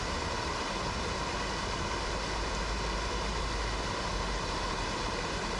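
Steady rushing of a small cascade of stream water spilling into a rocky pool.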